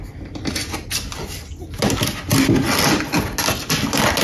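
A puppy scrabbling over a box and rummaging in a wooden tub of kindling: claws scraping and dry twigs knocking and rattling in quick, irregular clicks. The clicks grow busier and louder about one and a half seconds in.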